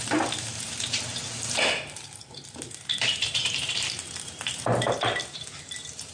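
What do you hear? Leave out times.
Hot mustard oil sizzling in a small tempering pan on a gas burner, heating for a tadka. A few sharp knocks of metal on the pan or stove come through.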